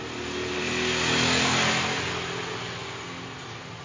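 A motor vehicle driving past, its engine sound swelling to a peak near the middle and then fading away.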